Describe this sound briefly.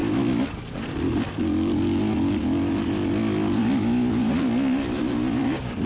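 Enduro dirt bike engine, heard from the rider's own bike, revving and dropping off again and again as the throttle is opened and closed over rough trail.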